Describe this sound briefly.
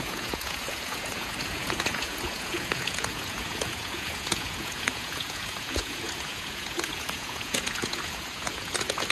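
Steady rain falling on pond water, a soft even hiss dotted with many sharp close taps of drops striking nearby.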